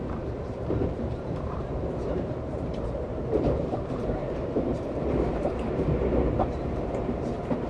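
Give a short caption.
Nankai 30000 series electric multiple unit running at speed, heard from the driver's cab.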